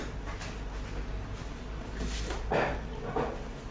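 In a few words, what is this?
voice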